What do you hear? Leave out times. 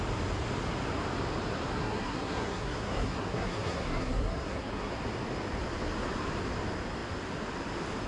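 Heavy sea surf breaking and churning over coastal rocks: a steady, unbroken wash of water, with wind on the microphone.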